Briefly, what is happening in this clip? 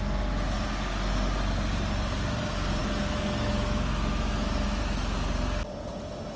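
Diesel engine of a Caterpillar CB634D double-drum vibratory roller running steadily as the roller drives on gravel.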